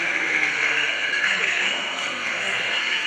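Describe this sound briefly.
Model Belgian suburban trams running on an exhibition layout, their onboard sound modules playing realistic tram running sounds, over a steady background of visitors' voices.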